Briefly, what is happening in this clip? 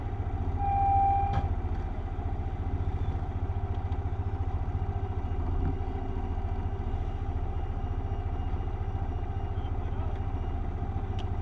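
Motorcycle engine idling steadily while stopped, a low even rumble.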